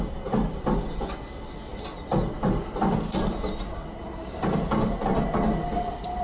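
Plastic Lego bricks clicking and knocking as pieces are handled and pressed together, a string of short irregular clicks with one sharp loud click about three seconds in. A faint steady tone comes in near the end.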